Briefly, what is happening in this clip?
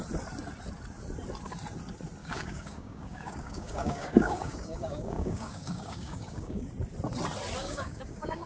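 Wind buffeting the microphone over choppy sea water from an open boat.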